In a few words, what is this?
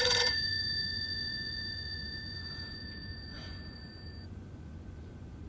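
telephone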